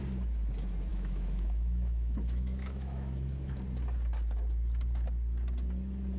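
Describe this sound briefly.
Jeep engine running at low trail speed, heard from inside the cab, its pitch rising and falling with the throttle, with scattered knocks and rattles from the body over rough ground.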